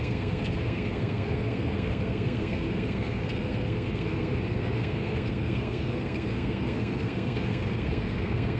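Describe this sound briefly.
Claas Mercator 75 combine harvester running steadily under load while harvesting barley, heard from inside the cab: a constant loud mechanical drone of engine and threshing machinery, with a low hum and a higher whine.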